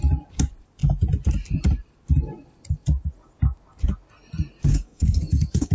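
Typing on a computer keyboard: quick, irregular keystrokes in short runs with brief pauses between them.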